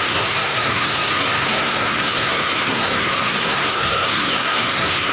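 Heavy rain pouring down: a steady, even hiss.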